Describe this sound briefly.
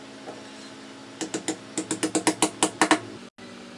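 Two runs of about ten quick sharp metallic clicks, each growing louder, as toothed sheet-metal strips are worked by hand. A few single clicks come between the runs, over a steady hum.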